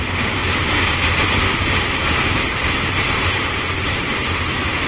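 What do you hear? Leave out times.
Wind rushing over the microphone of a motorbike riding along an open road, with the bike's engine running steadily underneath.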